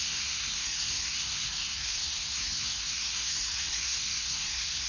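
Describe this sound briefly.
A steady, even hiss, strongest high up, with a faint low rumble beneath it. It does not change throughout.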